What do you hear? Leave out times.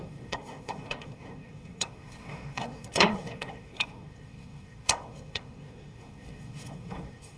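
Irregular metallic clicks and taps of a spanner working on the diesel injector line fittings, a few louder knocks among them, over a faint steady low hum.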